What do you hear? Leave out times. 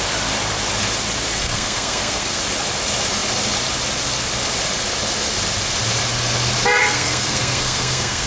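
Steady rushing noise of a fire hydrant's water jet mixed with street traffic.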